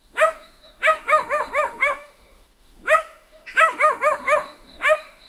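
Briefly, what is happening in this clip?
A dog barking.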